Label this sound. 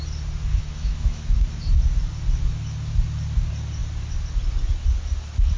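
insects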